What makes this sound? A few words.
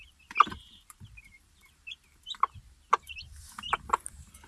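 chicken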